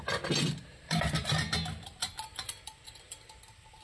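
Stainless steel nesting mess kit pieces clinking and rattling against each other as they are lifted apart: a few sharp clinks in the first two seconds, then lighter scattered ticks that die away.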